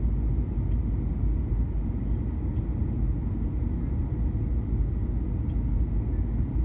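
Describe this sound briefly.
Steady low rumble of airflow and jet engine noise inside the cabin of an Airbus A320 descending on approach to land, heard from a window seat by the wing.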